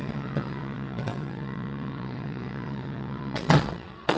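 Microwave oven running with a steady electrical hum while heating popcorn, then stopping with a loud clunk about three and a half seconds in.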